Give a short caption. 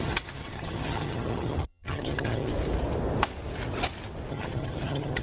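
Long knife hacking into a fleshy banana trunk: several sharp, irregularly spaced chops over a steady low rumble.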